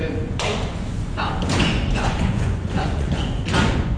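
A few irregular thuds, the sharpest near the end, mixed with a man's voice over a steady low rumble.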